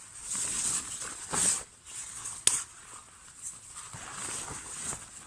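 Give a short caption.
Camouflage poncho-tarp fabric rustling and swishing as it is handled and unfolded.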